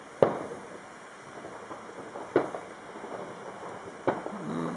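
Three sharp clicks about two seconds apart over a faint steady hiss, with a brief low voiced sound just after the last click.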